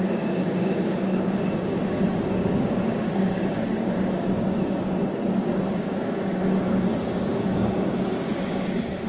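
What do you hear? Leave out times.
Jet aircraft engines running on an airport apron: a steady drone with a hum and a hiss, unchanging throughout.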